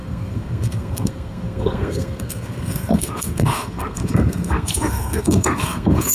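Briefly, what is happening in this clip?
Yorkshire terrier moving about on a wooden floor close to the microphone: scattered light clicks and scuffs.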